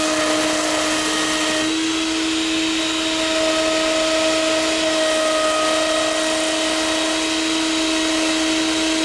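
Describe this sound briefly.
Router on a homemade router-lathe copier running steadily with a high whine, cutting a turning hardwood stick. The level dips briefly a few times.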